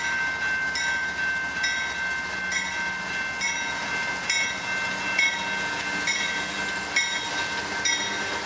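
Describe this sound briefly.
A railroad grade-crossing bell rings in regular, evenly spaced strikes while a long Canadian Pacific intermodal train with GE diesel locomotives rolls past.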